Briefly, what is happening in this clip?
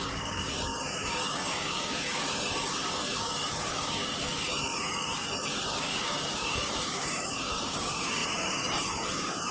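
Horizontal trolley bandsaw mill running with its blade cutting lengthwise through a log: a steady, unbroken machine noise.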